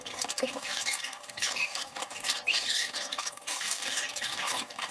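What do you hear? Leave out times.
Metal spoon scraping and clinking against a ceramic bowl of bibimbap as rice and vegetables are scooped and stirred, in a quick, irregular string of short scrapes and squeaks.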